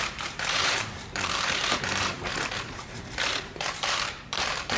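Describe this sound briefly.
Many camera shutters clicking in rapid, overlapping bursts with short pauses between.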